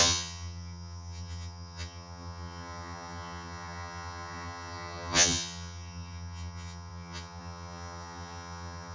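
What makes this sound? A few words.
air rifle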